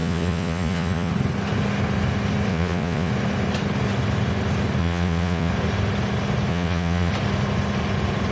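Large industrial drum wood chipper running with a steady heavy machinery drone and a constant low hum, while a log is fed in on its infeed conveyor.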